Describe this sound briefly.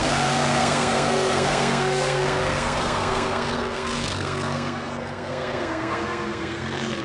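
Supercharged alcohol-burning mega truck engine revving up and running at high revs.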